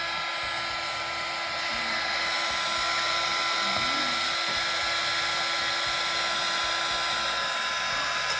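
Small handheld craft heat gun running steadily: a rush of blown air with a fixed motor whine over it. It is warming the wax surface of a freshly poured candle.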